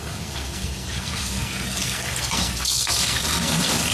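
Tap water running into a stainless-steel sink while herb leaves are rinsed by hand in a metal colander. The splashing grows louder about three seconds in.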